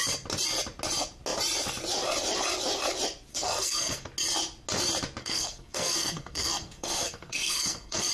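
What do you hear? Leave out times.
Metal spoon scraping and clicking against a kadhai in quick, irregular strokes, stirring milk and milk powder as they cook down into instant khoa.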